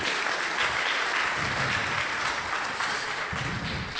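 Audience applauding: a steady, fairly soft clapping that eases off slightly toward the end.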